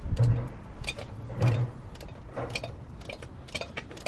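Socket ratchet clicking irregularly as it works loose the top bolt of a Ford Focus ST's downpipe. Two louder, low sounds come about half a second and one and a half seconds in.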